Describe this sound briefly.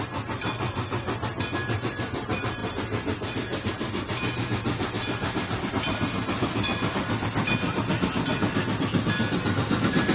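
Frisco 1630, a 2-10-0 steam locomotive, approaching along the track.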